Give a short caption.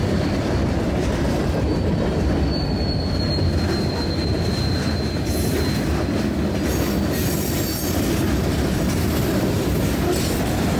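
Norfolk Southern freight train's cars rolling past over a grade crossing: a steady rumble and clatter of steel wheels on rail.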